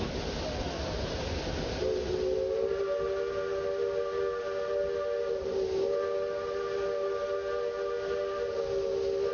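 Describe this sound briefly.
A 2-truck Shay geared steam locomotive's train running with a steady rushing hiss.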